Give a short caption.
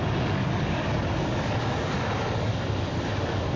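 Jet airliner's engines running at high power on the runway: steady, loud, even engine noise with a heavy low rumble.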